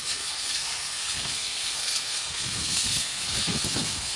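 Steady steam hiss from the stationary GWR Modified Hall 4-6-0 locomotive 'Foremarke Hall' standing in steam, with an uneven low rumble underneath that grows stronger in the second half.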